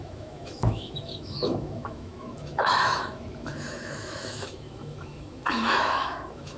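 Close-miked mouth sounds of someone licking and sucking curry off her fingers: two wet slurps about three seconds apart. A single sharp knock comes about a second in.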